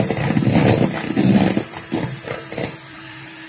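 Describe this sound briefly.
Electric hand mixer beating egg-and-oil cake batter.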